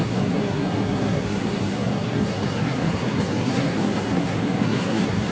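A steady low hum with hiss underneath, unchanging throughout: background noise with no distinct event.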